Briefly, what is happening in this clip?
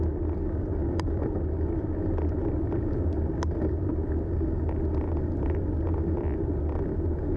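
Steady wind and road rumble on a camera mounted to a moving bicycle, with frequent small clicks and rattles over the bumps in the lane surface.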